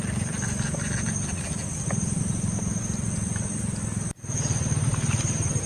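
Outdoor river-bank ambience: a steady high insect drone over a low rumble, cutting out for a moment about four seconds in.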